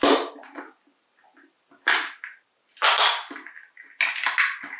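Plastic clicks and knocks from a small toy RC stunt car being handled on a hard table: a knock at the start as it is set down, then sharp clicks and scrapes about two, three and four seconds in as its plastic body is worked at by hand.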